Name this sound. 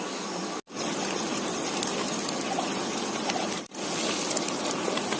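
background noise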